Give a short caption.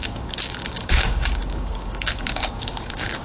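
Foil wrappers of Panini Illusions football card packs being torn open and crinkled by hand, with cards handled and stacked. Quiet overall.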